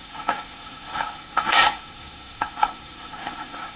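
Light clicks and rustles of a short piece of wire being handled and fitted to a switch terminal on a plastic switchboard, with one sharp click about one and a half seconds in.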